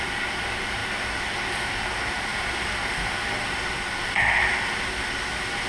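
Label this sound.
range hood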